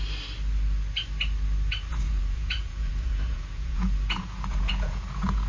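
Soft rustling and scratching of painted strips being woven into a painting and pushed into place with a thin tool and fingertips, mostly in the second half. Under it run a steady low hum and faint regular ticking, about one tick every three quarters of a second.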